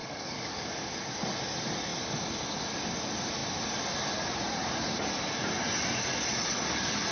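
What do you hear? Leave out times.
Class 45 'Peak' diesel locomotive D123 running past with its train, its engine humming steadily under the rumble of wheels on the rails.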